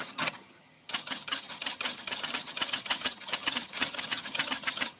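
IBM Model C electric typewriter being typed on, with its impression control set to low: a couple of keystrokes, then a fast run of typebar strikes at about eight to ten a second. The run breaks briefly about four and a half seconds in and starts again near the end. A faint steady motor hum sits under the strikes.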